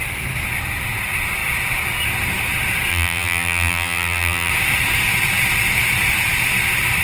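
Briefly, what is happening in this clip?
Wind rushing over an action camera's microphone during flight under an open parachute canopy.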